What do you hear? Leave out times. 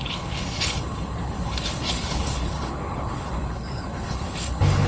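Steady low outdoor rumble of distant traffic.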